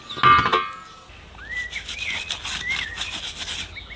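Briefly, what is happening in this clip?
Metal cookware clanking and knocking: a heavy metal lid and a large pot handled and the lid lifted off.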